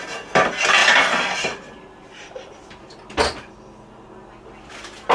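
Kitchenware clattering on a sink counter as things are moved about: a burst of rattling about half a second in that lasts about a second, then two sharp knocks.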